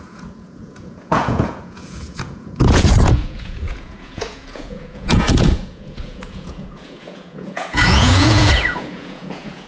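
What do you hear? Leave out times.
Handling noise from a crashed FPV cinewhoop being picked up, carried and set down, picked up through its own onboard camera's microphone. There are knocks and several short loud rushes of rubbing.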